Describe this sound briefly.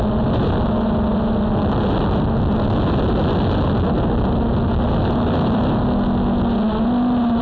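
Quadcopter drone's electric motors and propellers buzzing steadily in flight, heard close up through the onboard camera's microphone. The pitch wavers slightly as the motors change speed.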